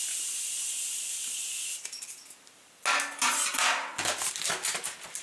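Morphe setting mist spraying onto a face in one steady hiss of about two seconds, then a few sharp knocks and clicks of the bottle and things being handled.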